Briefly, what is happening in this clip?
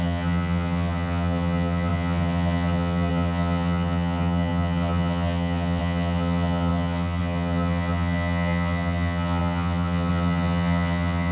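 MH-60S Seahawk helicopter's twin turboshaft engines and main rotor running, heard from inside the cabin with the side door open: a steady loud drone with a high turbine whine over a dense low rotor rumble.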